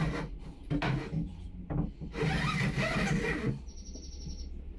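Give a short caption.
A long metal spirit level and hand tools handled against timber wall studs and a concrete floor: a few sharp knocks.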